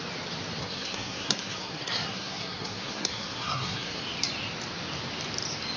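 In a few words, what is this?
outdoor ambience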